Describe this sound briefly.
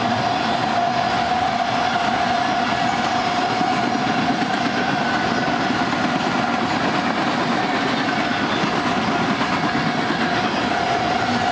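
Freight train of tank cars rolling past at close range, steel wheels on the rails making a steady, unbroken rolling noise with a steady ringing tone running through it.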